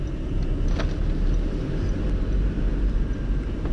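Car running and road noise heard from inside the cabin while driving, a steady low rumble, with a single sharp click about a second in.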